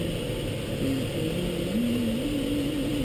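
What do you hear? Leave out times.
Steady rush of air around a Mini Nimbus sailplane's canopy and fuselage, heard from inside the cockpit in gliding flight.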